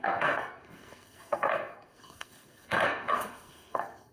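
Stiff fathead dough being worked by hand in a glass bowl, the bowl knocking and clacking against a granite countertop about six times at irregular intervals, some in quick pairs.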